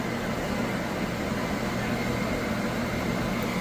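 Steady low mechanical hum with a faint high whine held under it.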